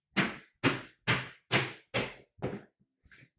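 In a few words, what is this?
footsteps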